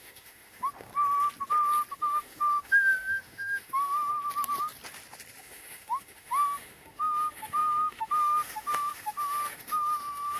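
A person whistling a tune: a string of short and held clear notes, mostly at one pitch with a few higher ones early on, with a brief pause midway.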